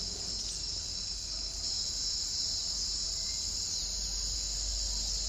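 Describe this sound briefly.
Insects shrilling in a continuous high, even drone.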